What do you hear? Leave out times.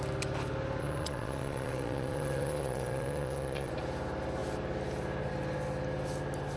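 An engine idling steadily close by, with a few light clicks and clinks as the load is strapped down.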